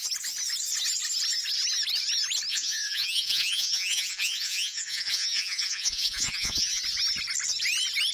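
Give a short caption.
A dense, busy chorus of many small birds chirping and twittering rapidly and continuously, led by agitated, noisy common iora calls mixed with other small songbirds, as in a layered bird-lure recording.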